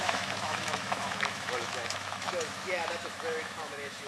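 Ford F-250 Super Duty diesel pickup driving away, its engine hum fading steadily, with faint voices in the background.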